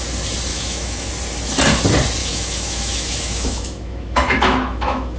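A steady hiss with a single sharp click about one and a half seconds in; the hiss cuts off suddenly about three and a half seconds in, followed by a few short rustles and clicks.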